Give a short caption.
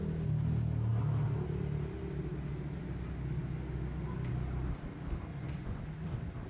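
Metal parts clinking and knocking as they are handled, over a low steady hum.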